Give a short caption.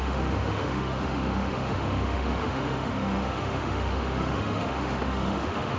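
Steady industrial machine noise: a low, uneven rumble with a hiss above it, without clear tones or knocks.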